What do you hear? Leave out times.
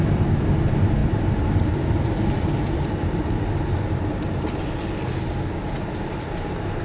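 Car cabin noise while driving.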